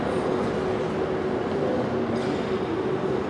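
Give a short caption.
Ambience of a large indoor ice arena: a steady hum and faint, indistinct voices.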